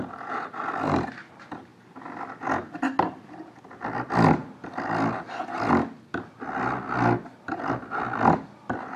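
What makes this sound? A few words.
hand file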